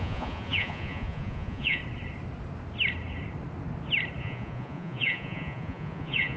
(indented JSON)
{
  "title": "University, Windsor, ON, 加拿大 - intersection",
  "date": "2016-02-21 14:00:00",
  "description": "recorded beside harverys burger joint sound includes car running and people riding bicycles",
  "latitude": "42.31",
  "longitude": "-83.06",
  "altitude": "185",
  "timezone": "America/Toronto"
}